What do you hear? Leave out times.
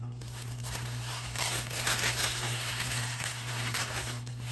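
Tissue paper crinkling and rustling as a wrapped item is pulled out of it by hand.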